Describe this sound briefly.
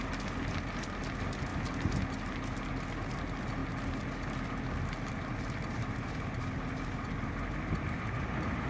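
A vehicle's engine and tyre noise heard from inside the cabin while driving slowly.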